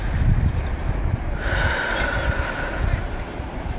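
Wind buffeting the microphone in an uneven low rumble. From a little before the halfway point to near the end, a faint hiss with a thin steady whistle runs underneath.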